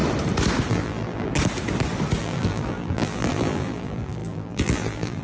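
Aerial fireworks going off: a continuous crackle with many sharp bangs at irregular intervals.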